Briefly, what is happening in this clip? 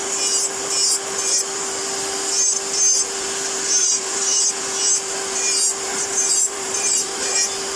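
Electric nail drill (e-file) with a ceramic bit whining steadily and rasping against gel-polished fingernails in short, repeated strokes as the nails are filed down.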